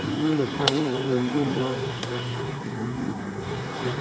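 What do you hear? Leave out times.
Steady outdoor background noise, a constant even hiss.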